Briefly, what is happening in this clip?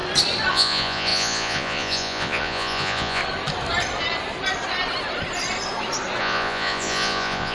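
Basketball dribbled on a hardwood gym floor during live play.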